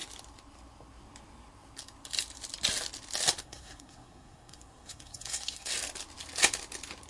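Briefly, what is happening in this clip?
Trading card pack wrappers being torn open and crinkled by hand, in several short bursts.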